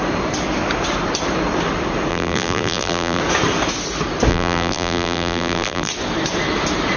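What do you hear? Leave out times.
Car assembly plant noise.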